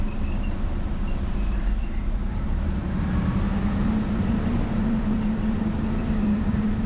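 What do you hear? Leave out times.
2004 Gillig Advantage transit bus heard from inside the passenger cabin while under way: its drivetrain hum rises and falls in pitch several times as the bus speeds up and slows, over steady road noise.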